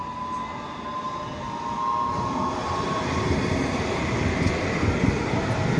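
Tram running on its rails close by, its rumble growing steadily louder, with a thin high tone over it in the first few seconds.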